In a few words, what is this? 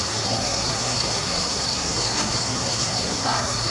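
cricket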